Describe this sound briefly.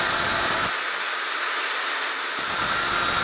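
Electric angle grinder cutting into a steel crossmember: a steady whine over a grinding hiss.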